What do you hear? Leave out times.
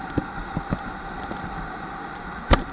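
Rental racing kart heard from on board at racing speed, its motor pitch dropping into each corner and climbing again on the exit. The run is peppered with sharp knocks and clatters.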